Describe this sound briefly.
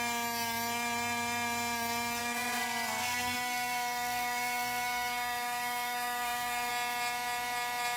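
Cordless rotary tool spinning a carbon steel wire wheel brush against a penny, scrubbing oxidation off the copper. Its motor gives a steady whine.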